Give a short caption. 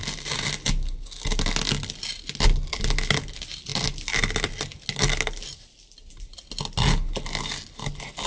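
A knife blade sawing down through a stack of black and white hook-and-loop Velcro strips: a scratchy rasping in rapid, repeated back-and-forth strokes, broken by a few brief pauses.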